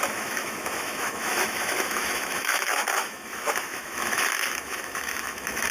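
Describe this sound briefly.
Plastic bubble wrap crinkling and rustling in irregular bursts as it is pulled apart and unwrapped by hand.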